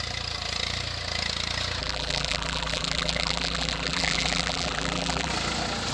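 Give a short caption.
Eicher 380 tractor's three-cylinder diesel engine labouring steadily as it pulls a tine cultivator through dry soil.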